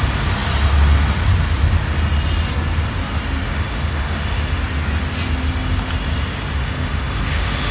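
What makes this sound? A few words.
rumble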